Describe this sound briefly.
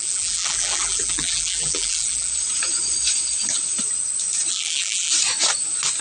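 Rustling and crinkling of a green leaf strip as it is wrapped around a sapling and pulled tight to lash a crossbar.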